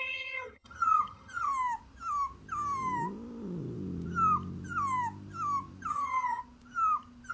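A cat's single meow, then a puppy whimpering: a string of about a dozen short, high cries, each falling in pitch. A lower drawn-out growl sits under the cries in the middle.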